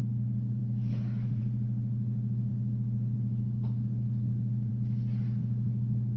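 Steady low electrical hum, with two faint soft noises and a small click about three and a half seconds in.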